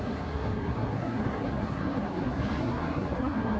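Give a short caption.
Steady low background rumble with no distinct events, the kind of outdoor noise that distant traffic gives.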